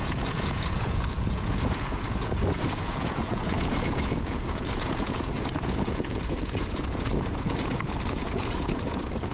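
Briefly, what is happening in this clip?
Dirt bike engine running while riding a rough, stony trail, with frequent short knocks and rattles from the bike going over the rocks.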